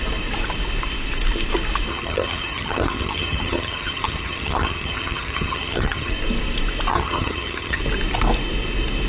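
Small dog lapping at a drinking fountain's water jet. The steady trickle is faint, with scattered wet laps and splashes; the sharpest come about five and seven seconds in.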